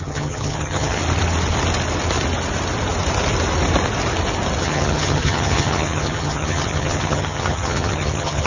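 Wings of a large flock of racing pigeons beating together as they burst out of their release crates and take off, a dense, continuous flutter.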